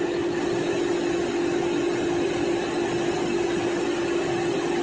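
Steady machine hum at one unchanging pitch over an even hiss.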